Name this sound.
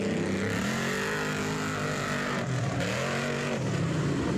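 truck engine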